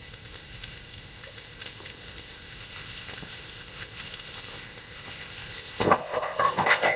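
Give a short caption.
Pepperoni slices frying in a wok on a camp stove, a steady sizzle that slowly grows louder.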